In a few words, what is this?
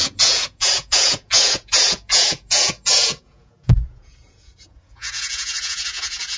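spray gun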